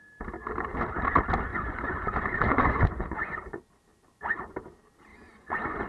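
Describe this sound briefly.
Traxxas E-Revo electric RC monster truck driving through snow, its motor and gears whining and its tyres churning snow, heard through the case of the camera on the truck's roof. The sound comes in throttle bursts that cut off to silence several times.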